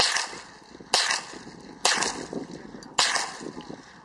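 Ruger 10/22 semi-automatic .22 rifle fired five times at a steady pace of about one shot a second. Each shot is a sharp crack followed by a short decaying echo.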